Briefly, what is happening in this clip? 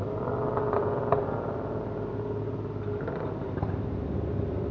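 Vehicles passing on a road.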